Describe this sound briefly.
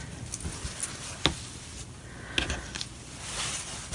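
Cotton fabric rustling as it is handled on a cutting mat.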